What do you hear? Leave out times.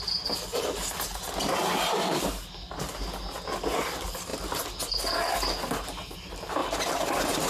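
Hands handling and opening a cardboard box: scattered taps and rustles.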